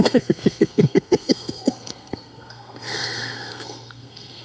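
A man laughing: a quick run of about a dozen short 'ha' pulses that slow down and fade out over about two seconds. About three seconds in comes a short, soft rustle.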